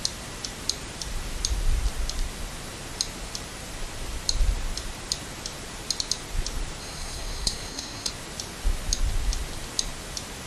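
Computer mouse clicking irregularly, single clicks and quick double clicks, while vertices are being selected and moved, with a few soft low rumbles in between.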